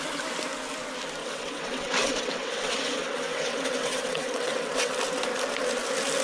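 A swarm of giant honey bees buzzing steadily and densely around their nest as its honeycomb is cut out, with a couple of light knocks.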